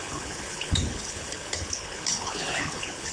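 Batter-coated cauliflower florets deep-frying in hot oil in a metal kadai: a steady sizzle, with a few light clicks of a metal slotted spoon against the pan as the pieces are stirred.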